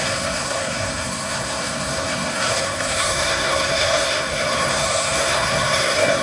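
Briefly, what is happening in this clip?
Bench grinder grinding down a hard-welded steel rocker arm pad, the wheel hissing against the metal over the motor's steady hum.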